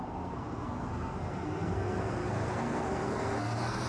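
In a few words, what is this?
siren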